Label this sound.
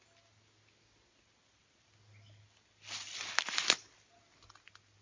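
leaves rustling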